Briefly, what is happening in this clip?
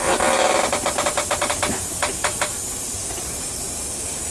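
Airbrush spraying paint with a steady hiss of air.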